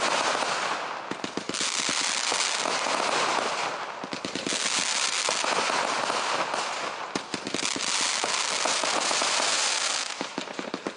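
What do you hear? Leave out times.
Brothers Pyrotechnics 'Shazam' firework firing aerial shots that burst into crackling stars, a dense crackle of countless small pops with short pauses.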